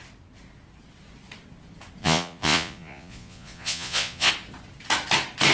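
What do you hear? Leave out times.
Rotten, termite-eaten wooden ceiling boards being pulled down by hand: irregular bursts of wood cracking, knocking and rattling, in clusters with short pauses between.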